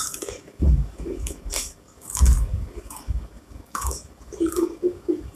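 A person chewing a mouthful of Chocos cereal, with irregular crisp crunches and a few duller low thuds.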